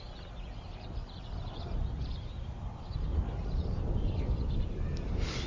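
Wind buffeting the microphone outdoors, a low rumble that gets stronger partway through, with faint small-bird chirps above it.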